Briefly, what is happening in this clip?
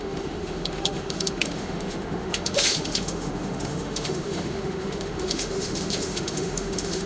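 Water trickling from the tap of a plastic jerrycan and splashing onto the pavement while soapy hands are rubbed and rinsed and a plate is washed under the stream.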